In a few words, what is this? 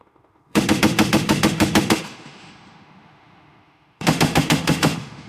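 machine gun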